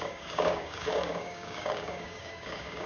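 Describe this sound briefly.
Handheld electric mixer running on low speed, beating buttercream as pink gel food colouring is mixed in, with a faint steady motor whine. The beaters knock and scrape irregularly against the bowl.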